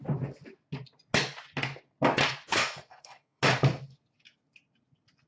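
Hands handling things on a shop counter: a run of sharp knocks, scrapes and rustles lasting about four and a half seconds, among them the lid coming off a metal trading-card tin. It falls quiet after that, with only a few faint ticks.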